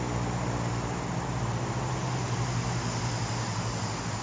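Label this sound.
vehicle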